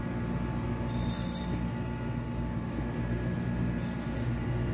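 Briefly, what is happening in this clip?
A steady mechanical hum with four short, high-pitched squeals spread through it.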